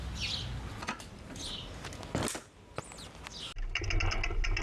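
A bird chirps repeatedly, about twice a second. About four seconds in, a bicycle starts rolling: rapid ticking over a low rumble, picked up by an action camera mounted on the bike's frame.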